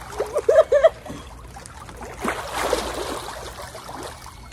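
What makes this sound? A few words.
splashing water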